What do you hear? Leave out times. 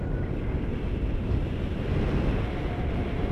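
Wind buffeting the camera's microphone during a tandem paraglider flight: a steady, loud rumble of rushing air.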